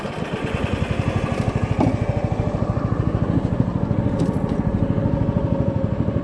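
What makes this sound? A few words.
boat engine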